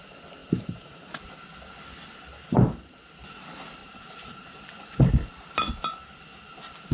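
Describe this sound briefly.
Scattered light clinks and knocks of small steel parts and a steel drive shaft from a Bridgeport power feed being picked up and set down on a towel-covered workbench.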